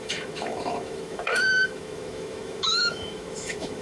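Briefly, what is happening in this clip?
Kittens about two and a half weeks old mewing: four short, high-pitched squeaky mews.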